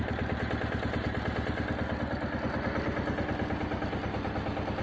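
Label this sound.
diesel engine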